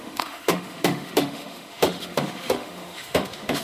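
A rapid, uneven series of sharp echoing bangs, about two to three a second, from tear gas launchers firing volleys.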